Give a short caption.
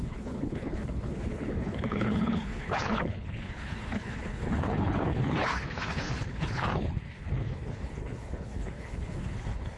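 Wind rushing over the microphone of a selfie-stick camera in tandem paraglider flight: a steady low buffeting, with stronger gusts every so often.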